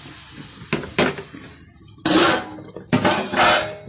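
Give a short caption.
Tadka sizzling in hot mustard oil in a frying pan: cumin and hing frying with a steady hiss, with an occasional knock of a stirring spoon.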